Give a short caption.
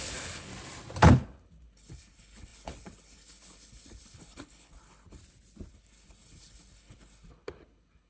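Plastic bin liner rustling and plastic kitchen waste bins being handled and knocked into place in a pull-out cabinet drawer, with several dull thunks.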